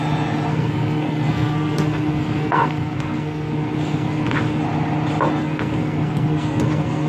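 A spatula knocking and scraping against a nonstick skillet while stir-frying yakisoba noodles and vegetables: several sharp taps at irregular moments, the loudest about two and a half and five seconds in, over a steady low hum.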